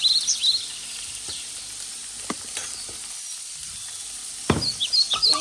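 Sliced cucumber sizzling quietly in oil in a non-stick frying pan, with a few light spatula clicks. Near the end a loud knock and a low thud as the pan is handled and lifted off the gas hob.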